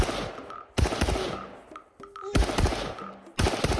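AK-47 rifle (7.62×39 mm) fired in single shots: four sharp shots about a second apart, each trailing off in an echo.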